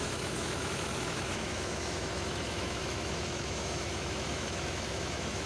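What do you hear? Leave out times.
Mahindra 575 DI tractor's diesel engine driving a Sonalika PTO paddy thresher, a steady machine drone of engine and spinning threshing drum.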